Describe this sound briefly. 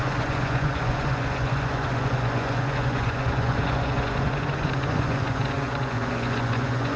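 Electric motors and propellers of a six-rotor hexacopter droning steadily in flight, heard close up from a camera mounted on the craft, over a broad rushing noise.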